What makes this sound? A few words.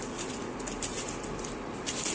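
plastic bag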